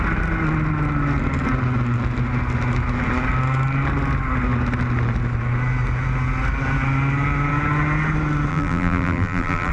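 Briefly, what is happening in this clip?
Racing kart engine at speed, heard from onboard. Its pitch drops as the kart slows for corners and climbs again on the straights, several times over, with a steady low wind rumble on the microphone.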